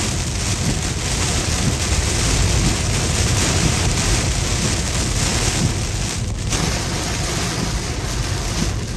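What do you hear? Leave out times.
Heavy rain pouring onto a car in a thunderstorm downpour, heard from inside the cabin as a dense, steady rush of noise.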